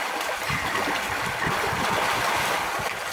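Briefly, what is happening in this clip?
Mud and water splashing and trickling as young African elephant calves roll and wallow in a muddy waterhole, with many short wet slaps and a couple of louder splashes.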